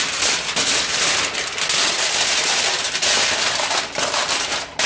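Sheet of aluminium foil crinkling as it is spread, pressed and tucked over a roasted turkey in a metal roasting pan: a dense run of rapid crackles, with a short lull about four and a half seconds in.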